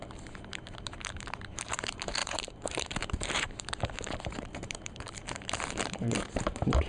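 Foil booster-pack wrapper crinkling and tearing as it is opened by hand, in a dense run of irregular crackles. A single louder knock comes about six and a half seconds in.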